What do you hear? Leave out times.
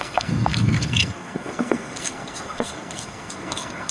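Tomato paste sizzling in hot oil in a large wok while a metal spoon stirs it, scraping and clicking against the pan.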